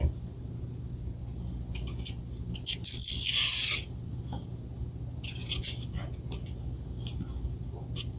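Celery strings being stripped off a celery stalk with a small knife: crisp tearing and snapping in short bursts, the longest and loudest about two and a half seconds in.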